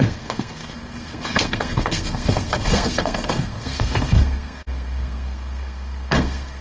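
Hardcover books being handled: a string of knocks, taps and scrapes as a thick book is pulled from a metal wire shelf and the books beside it shift, then a single sharp knock about six seconds in as it is set down on a table.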